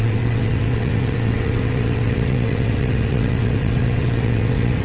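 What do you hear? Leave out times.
A boat's engine running steadily under way, a low, even drone that holds the same pitch throughout, heard from on board.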